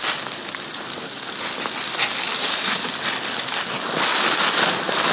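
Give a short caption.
Dry fallen leaves crackling and rustling underfoot as a dog and the person walking behind it move through the leaf litter.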